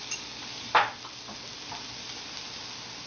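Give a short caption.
Sliced shiitake mushrooms frying in oil in a nonstick skillet, a steady sizzle.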